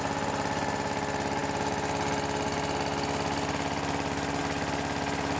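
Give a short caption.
Honda GXV120 118 cc OHV vertical-shaft engine of a Honda HR 214 lawn mower running steadily with the mower standing still.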